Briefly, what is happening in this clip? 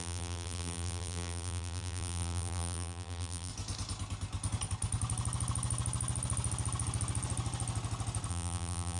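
2005 Honda Foreman 500 ATV's single-cylinder engine idling steadily.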